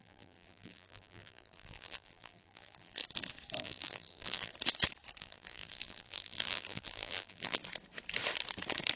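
Foil wrapper of a Topps Chrome baseball card pack being torn open and crinkled by hand. The crackling starts about one and a half seconds in and grows louder.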